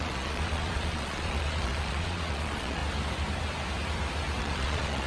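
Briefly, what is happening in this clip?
Steady rain falling on a corrugated metal roof, an even hiss over a low rumble.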